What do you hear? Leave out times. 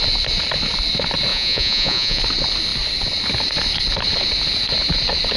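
Horses walking on a dirt track, their hooves clopping unevenly over a steady high-pitched hiss.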